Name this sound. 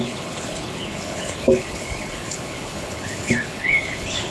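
birds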